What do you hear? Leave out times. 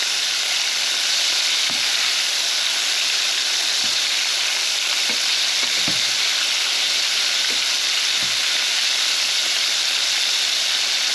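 Cornstarch-coated shrimp deep-frying in hot oil, a steady sizzle at full boil. A few faint knocks are heard as metal tongs turn the pieces in the pan.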